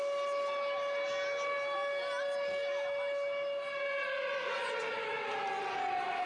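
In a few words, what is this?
siren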